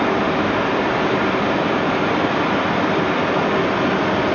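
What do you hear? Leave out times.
1941 Axelson 14x30 gearhead engine lathe running steadily with a steel shaft turning between chuck and tailstock: an even, continuous mechanical run with a faint steady whine in it.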